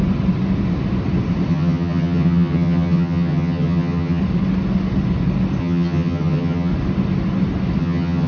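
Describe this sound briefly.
Steady cabin rumble and hum inside an Airbus A319 taxiing after landing, its engines at idle.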